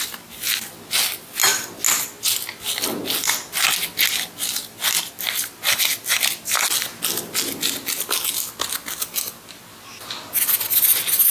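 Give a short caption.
Metal fork mashing soft boiled potatoes in a glass bowl.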